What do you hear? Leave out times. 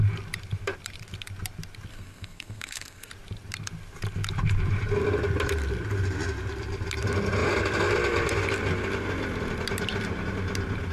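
Clicks, rustling and a few dull thumps from handling close to the camera.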